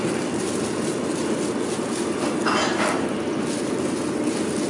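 Light clicking and clinking as kittens bat at a dangling wand toy, over a steady low hum, with one brief falling swish about two and a half seconds in.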